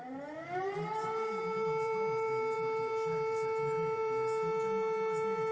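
Lithuanian civil defense siren winding up in pitch over about a second, then holding one steady tone, with a fainter wavering tone beneath it.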